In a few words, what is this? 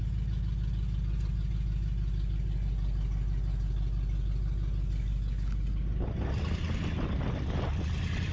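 car engine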